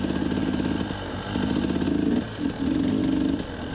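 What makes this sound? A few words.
motorcycle engine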